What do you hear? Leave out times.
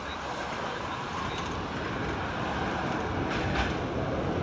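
Street ambience of road traffic along a seafront boulevard: a steady background of passing vehicles.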